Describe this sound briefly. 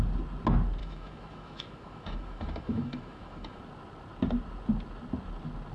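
Hands working a sewing machine without it stitching.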